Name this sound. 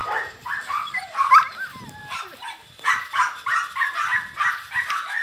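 dog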